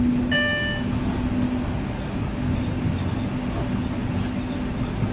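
Running noise heard inside a Bombardier Flexity Outlook streetcar moving along its track: a steady rumble with an even hum. A short beep sounds about half a second in.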